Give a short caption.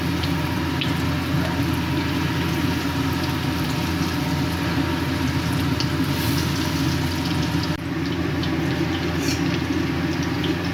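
Vegetable pakoras deep-frying in hot oil in a black iron wok: steady sizzling with scattered small pops, over a steady low hum.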